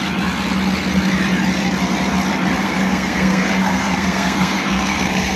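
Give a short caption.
A machine engine running steadily, a constant hum over an even noise.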